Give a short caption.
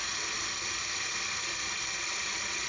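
A VCR rewinding a VHS cassette.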